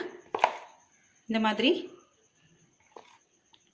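A spoon knocking against a ceramic plate while stirring thick batter: one sharp clack just after the start, and a fainter knock a little past the middle.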